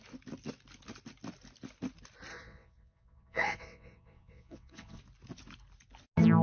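Empty plastic water bottle crinkling and crackling as a cat grabs and bites it: a run of quick crackles for about three seconds. A short cat cry about three and a half seconds in, then a few scattered crinkles.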